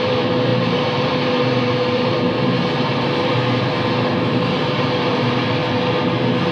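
A live band's dense, steady wall of distorted guitar drone: a chord held without drums, with one strong sustained note standing out.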